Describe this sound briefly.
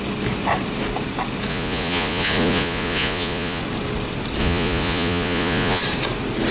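Hands working kinetic sand with plastic castle moulds and a plastic knife: scattered soft clicks and taps of plastic.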